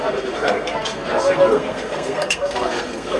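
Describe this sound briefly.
Indistinct voices of several people talking, with scattered sharp clinks among them.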